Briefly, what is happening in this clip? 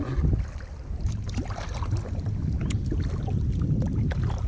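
Wind buffeting the microphone with a heavy, gusting rumble, over the splashes and drips of kayak paddle strokes in the water.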